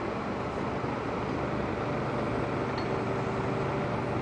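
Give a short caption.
Jonyang JY230E hydraulic excavator's diesel engine running steadily while the machine swings and works its boom and arm.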